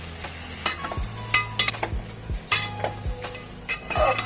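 Slotted metal spatula scraping and clinking against an aluminium pot, in uneven strokes every half second or so, as raw meat pieces are stirred into hot oil with onions and ginger-garlic paste, frying with a light sizzle. A steady low hum runs underneath.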